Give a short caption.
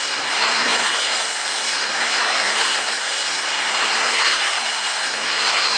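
Glass-bottle bottling and packing line running: a steady, dense mechanical clatter of conveyors and packing machinery.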